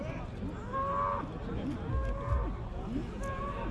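Bull bellowing in short, repeated calls, about one a second.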